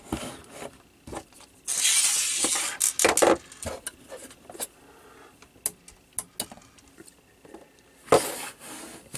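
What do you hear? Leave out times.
Security Torx screws being taken out of an Xbox 360 power-supply brick's plastic case with a small screwdriver, and the case handled: scattered clicks, taps and short scrapes of tool, screws and plastic.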